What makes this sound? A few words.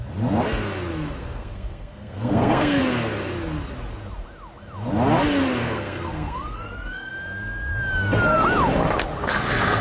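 car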